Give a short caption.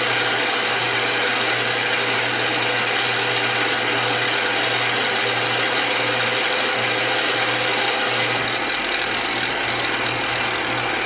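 Metal lathe running steadily, its spinning chuck and gearing humming under the steady noise of a cutting tool turning down a metal blank between chuck and live centre, bringing it to the major diameter for a 5/8-18 thread.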